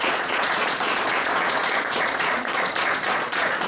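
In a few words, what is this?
audience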